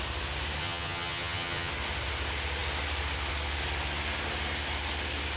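Tractor diesel engine running steadily while pulling a heavy drag, a low even drone under a steady broad hiss.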